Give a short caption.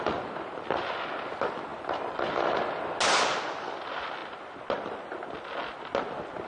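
Fireworks going off in the distance, each bang trailing off in a long echo.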